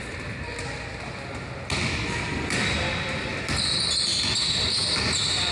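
Basketballs bouncing on a hardwood gym floor during a pickup game, with sneakers squeaking on the court about three and a half seconds in and players' voices echoing in the gym.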